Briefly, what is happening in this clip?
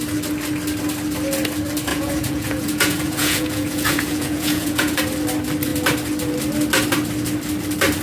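Several small plastic-bladed mini ceiling fans running.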